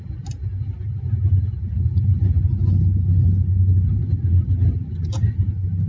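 A steady low rumble that swells about half a second in and holds, with two short clicks, one near the start and one near the end.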